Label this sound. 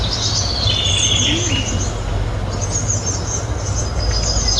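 bird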